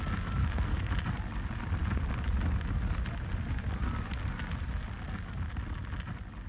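A large fire burning, a low steady roar with scattered crackles, fading away over the last couple of seconds.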